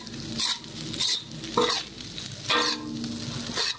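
Metal spatula scraping and tossing rice around a wok during stir-frying, with a light sizzle underneath. The scraping strokes come about every half-second to second.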